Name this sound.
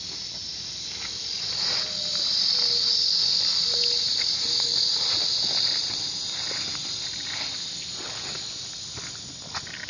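insects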